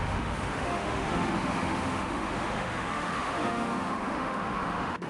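Road traffic on a wide multi-lane city street: a steady wash of car engine and tyre noise. It cuts off sharply near the end.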